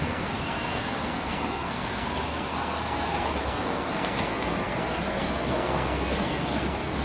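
Steady road traffic noise: a continuous wash of passing vehicles with a low engine rumble that grows stronger in the last couple of seconds.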